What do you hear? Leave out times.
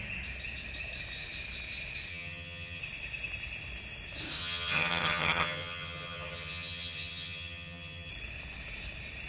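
Night insect chorus of crickets.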